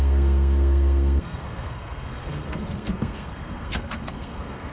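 A boat's motor running steadily under way, a loud low hum that stops abruptly about one and a half seconds in. After that comes a quieter, even background with a few light clicks.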